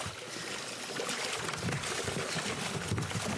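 Water splashing and sloshing in a boat's livewell as hands grab a largemouth bass, with irregular dull knocks that grow heavier about halfway through.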